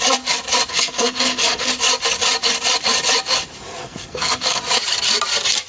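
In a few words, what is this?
bow saw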